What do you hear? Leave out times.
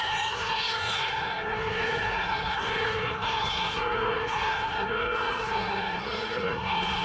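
Several fire engine sirens sounding at once.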